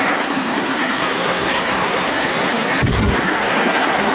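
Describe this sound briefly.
Creek water running steadily.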